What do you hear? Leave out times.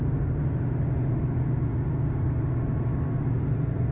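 Ship's onboard machinery running with a loud, steady low hum and rumble.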